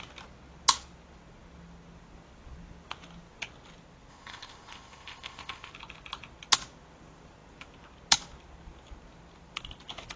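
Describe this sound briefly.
Typing on a computer keyboard: runs of quick keystrokes with pauses between them, and a few much louder single clicks.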